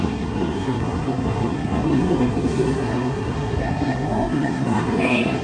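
SMRT C151 metro train running, with the rumble of wheels on track under the whine of its Mitsubishi GTO chopper traction motors: several steady tones that come and go at different pitches.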